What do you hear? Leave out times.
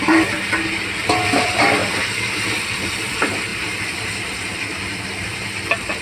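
Fried brinjal, tomatoes and garlic sizzling as they go into hot oil with crackled cumin in a kadhai, the sizzle slowly dying down.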